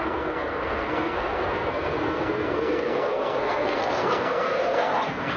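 Avro Vulcan XH558's four Rolls-Royce Olympus turbojets running loud in a close fly-past, with the type's characteristic howl: a wavering tone over the jet noise that climbs and swells in the middle, then drops away suddenly about five seconds in.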